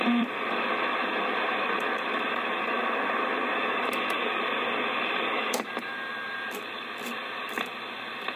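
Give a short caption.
President Adams AM-SSB CB transceiver receiving the 11-metre band: steady static hiss with faint, garbled distant voices coming through.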